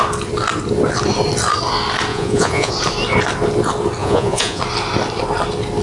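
Close-miked chewing of stir-fried chicken gizzards and vegetables: a run of sharp, wet mouth clicks and crunches, the loudest about two-thirds of half a second in, over a faint steady hum.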